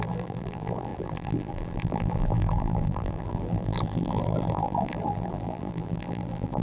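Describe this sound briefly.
Underwater sound of a scuba diver breathing through a regulator.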